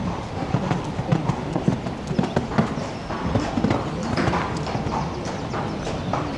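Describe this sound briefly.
A stallion's hooves cantering on a sand arena.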